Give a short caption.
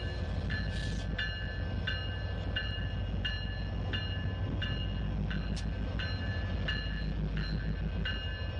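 Norfolk Southern diesel-electric locomotives running at low speed close by, their engines giving a steady deep rumble.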